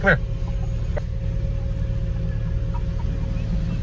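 Steady low rumble of an idling car heard inside the cabin, with a faint steady hum over it.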